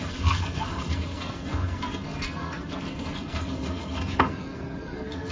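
Broth poured from a small saucepan into a pan of roux while a whisk stirs it in, the liquid splashing steadily. A single sharp clink about four seconds in, after which the pouring has stopped and the whisking goes on more quietly.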